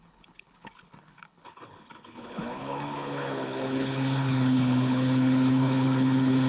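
A Yamaha SuperJet stand-up jet ski's two-stroke engine is nearly silent at first, then about two and a half seconds in it revs up and settles into a steady high running note as the craft gets underway, with the hiss of spray off the hull.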